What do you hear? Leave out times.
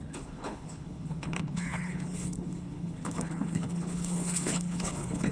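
Scattered clicks and rustling of plastic as a Perodua Myvi's wheel-arch liner is pulled back and the fog lamp cover's side clips are pressed to release them.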